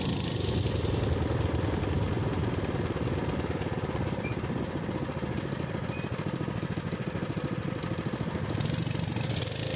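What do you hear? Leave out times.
Minibike's small engine running steadily while riding, its pitch rising and falling with the throttle, with wind noise over it.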